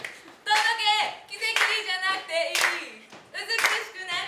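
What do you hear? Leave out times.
A young woman singing Japanese pop lyrics a cappella over a steady clapped beat.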